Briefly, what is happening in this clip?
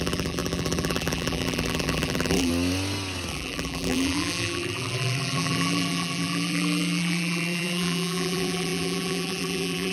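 Mitsubishi TL23 brush cutter's small two-stroke engine on a test run: idling roughly.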